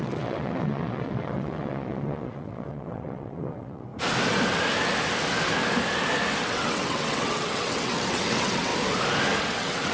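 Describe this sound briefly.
Floodwater of a river in spate rushing past: a loud, steady wash of noise.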